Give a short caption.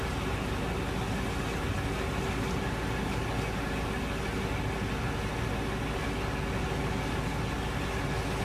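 Fjord passenger ferry's diesel engine running steadily, heard on board as a constant low drone with several steady tones.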